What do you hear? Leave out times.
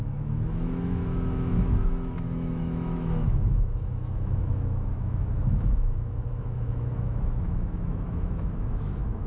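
Cabin sound of a 2020 Honda Pilot's 3.5-litre V6 and road noise while driving and slowing down.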